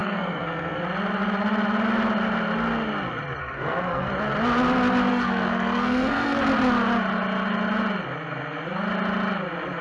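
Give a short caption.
FPV quadcopter's electric motors and propellers buzzing, the pitch rising and falling constantly with the throttle. Several times the pitch drops sharply and climbs straight back as the throttle is chopped and reapplied.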